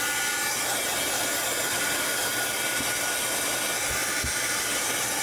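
Small handheld hot-air dryer blowing steadily, drying wet chalk paint on a fabric banner. A couple of light knocks come near the end.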